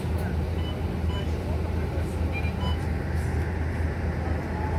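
Bus engine idling at a bus stop: a steady low rumble, with a few faint short high chirps over it.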